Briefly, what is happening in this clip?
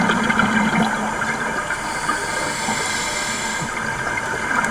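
Scuba regulator breathing underwater.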